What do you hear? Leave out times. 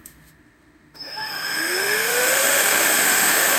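Roedix R7 cordless air duster: a few light plastic clicks as it is handled.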